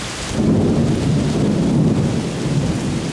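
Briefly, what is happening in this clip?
Heavy rain falling steadily, with thunder.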